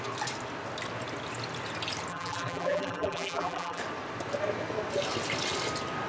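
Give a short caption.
Soaked sela rice being tipped into a pot of simmering masala: scattered light patters and drips.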